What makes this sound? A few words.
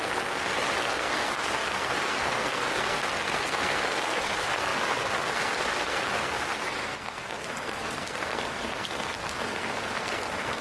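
rain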